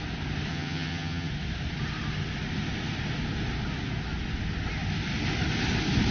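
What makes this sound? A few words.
ocean surf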